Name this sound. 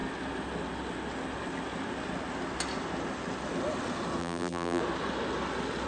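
ambient noise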